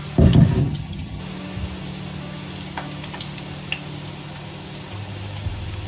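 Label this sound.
knocks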